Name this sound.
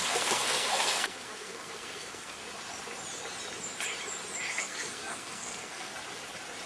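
water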